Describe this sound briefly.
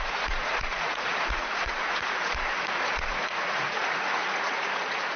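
Audience applauding.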